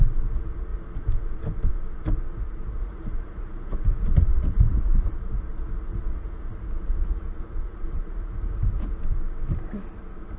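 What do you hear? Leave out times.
Fingers working slime and picking out hard, dried-out bits of clay: irregular small clicks and soft low thumps.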